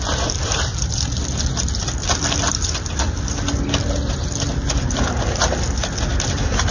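Wet wash mitt scrubbing a soapy alloy wheel: faint, irregular rubbing and scratching strokes over a low steady rumble.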